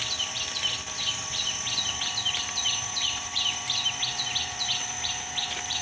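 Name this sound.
bird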